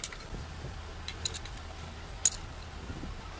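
Scattered light metallic clicks and ticks, about seven spread irregularly over a few seconds, as a small steel hand tool touches and taps metal parts, over a steady low hum.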